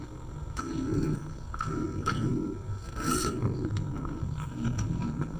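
Close-up chewing and wet mouth clicks of someone eating fried chicken, rice and king chilli by hand, with one louder click about one and a half seconds in.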